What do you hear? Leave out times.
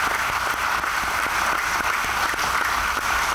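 Audience applauding: steady, sustained clapping from many hands.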